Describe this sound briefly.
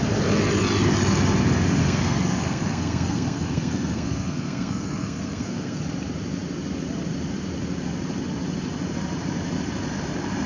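Motorbikes passing on a road.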